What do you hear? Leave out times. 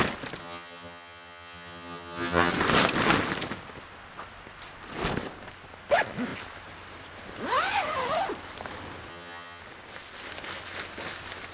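Nylon cot tent being pitched: sharp clicks as the fly is fastened to the poles.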